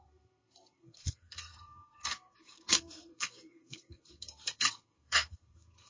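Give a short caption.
Scales being scraped off pomfret with a small hand-held fish scaler: faint, irregular short scraping strokes and clicks, some in quick runs and some spaced out.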